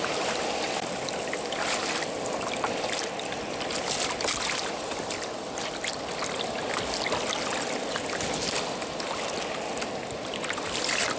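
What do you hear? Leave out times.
Sea water splashing and rushing along the hull of a moving Hobie Outfitter kayak in choppy water, with scattered sharp splashes and ticks.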